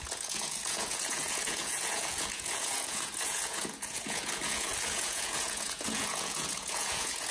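Clear plastic wrapping crinkling and crackling without a break as hands unwrap a faux succulent from it.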